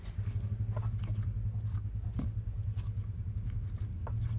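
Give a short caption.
Pestle crushing and grinding chilies, shallots, garlic and tomato in a wide clay mortar.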